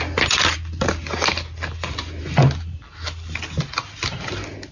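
Paper crinkling and crackling as an adhesive shipping label is handled and peeled from its backing sheet, with a louder thump about two and a half seconds in.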